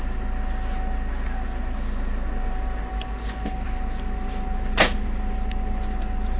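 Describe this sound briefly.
Heuliez GX 327 city bus standing with its diesel engine idling steadily, a constant whine running over the low rumble.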